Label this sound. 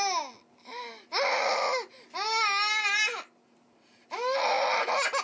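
toddler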